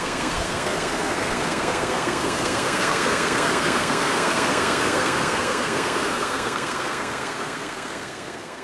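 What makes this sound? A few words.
rushing noise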